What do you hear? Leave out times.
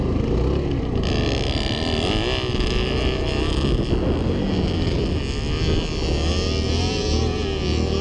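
Yamaha Grizzly 700 ATV engine running under load, its pitch rising and falling as the throttle opens and eases, over a steady rush of wind noise on the mounted camera.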